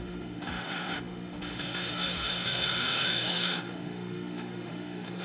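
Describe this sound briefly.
Lotus 6-inch bench grinder running steadily while a steel chisel is pressed against its 30-grit wheel in three grinding passes, each a rasping hiss over the motor hum.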